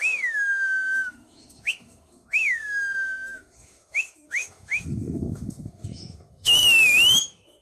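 A person whistling at a flock of pigeons in flight: two long falling whistles, several short rising chirps, and a loud, wavering whistle near the end. A short rush of low noise comes about five seconds in.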